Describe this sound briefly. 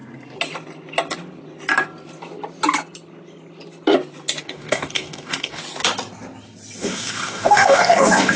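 Kitchen utensils clinking and knocking several times.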